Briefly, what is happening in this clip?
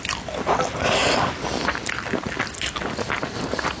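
Close-miked chewing of a person eating with her hands: irregular wet clicks and smacks of the mouth working a mouthful of rice and spicy fried beef lung.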